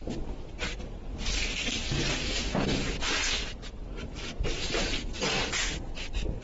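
Irregular scuffing and crunching footsteps on a debris-strewn floor, with rustles and a few light knocks.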